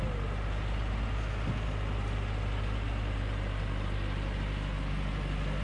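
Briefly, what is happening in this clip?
Diesel engine of a light truck loaded with acacia logs, labouring up a steep muddy slope and running steadily under heavy load.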